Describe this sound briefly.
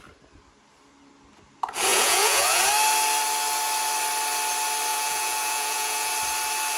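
Echo DCS-5000 eFORCE 56V cordless chainsaw with a 46 cm bar.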